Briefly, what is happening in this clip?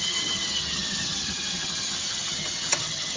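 Small DC motor whining as it drives a gearbox of 3D-printed PLA herringbone gears, with the gear teeth meshing. The pitch falls slowly and steadily as the motor slows under a rising load.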